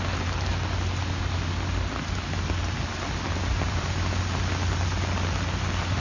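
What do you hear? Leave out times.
Heavy rain falling on pavement, a steady hiss, with wind buffeting the microphone as a constant low rumble underneath.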